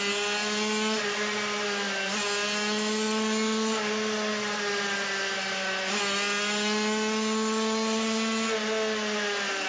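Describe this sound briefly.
Kreidler 50 cc single-cylinder two-stroke moped engine running hard on a roller dyno, held at a high, steady pitch.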